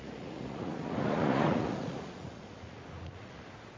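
Surf on the beach: a wave breaking and washing in, swelling about a second in and then fading away.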